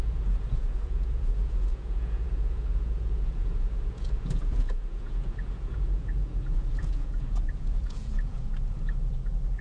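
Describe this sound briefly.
Cabin noise inside a Kia Optima SW 1.7 CRDi, a turbodiesel four-cylinder estate, driving at town speed: a steady low rumble of engine and tyres.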